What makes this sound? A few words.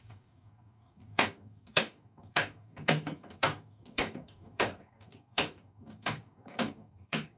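circuit breaker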